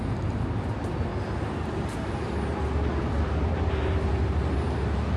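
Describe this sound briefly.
City street traffic: a steady, low vehicle-engine rumble over general street noise.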